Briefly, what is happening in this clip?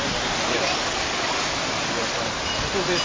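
Wind buffeting the microphone over the steady rush of sea surf breaking on rocks, with faint voices in the background.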